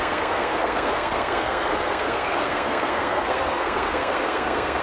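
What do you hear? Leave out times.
Mountain stream flowing and splashing over rocks, an even, unbroken sound of running water.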